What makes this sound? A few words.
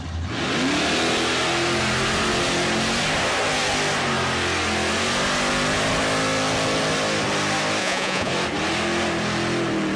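car engine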